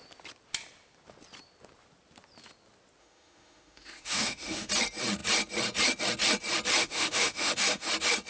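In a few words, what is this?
hand saw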